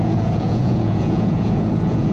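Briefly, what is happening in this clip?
Steady running noise of an elevated metro train, heard from inside the carriage: a continuous rumble with a low, even hum.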